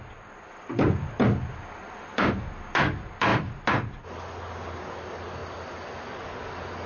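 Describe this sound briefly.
A wooden block knocking against wooden wall planks to tap them tight into place. A few single knocks come first.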